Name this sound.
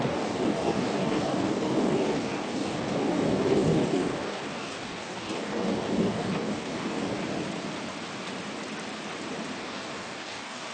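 thunderstorm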